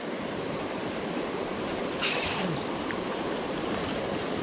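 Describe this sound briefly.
Shallow mountain stream rushing over rocks and small rapids, a steady rush of water.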